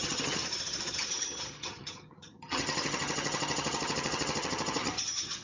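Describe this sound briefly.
Hydraulic breaker hammer on a John Deere 50G compact excavator pounding concrete in rapid, even blows, with the excavator's engine running steadily underneath.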